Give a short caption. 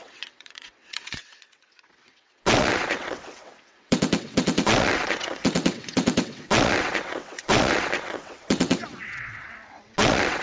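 Repeated bursts of automatic gunfire, each burst trailing off in an echoing tail.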